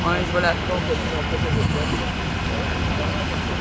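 Steady low rumble of a vehicle engine idling, with a few words of talk in the first second.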